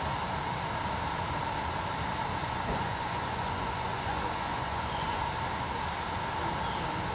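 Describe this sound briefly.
Steady background rumble and hiss with a constant mid-pitched hum running underneath; no distinct hoofbeats stand out.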